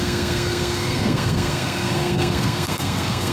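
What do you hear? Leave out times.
A steady machine hum, a constant drone with a fixed pitch over a low rush, with a few soft rustling swells.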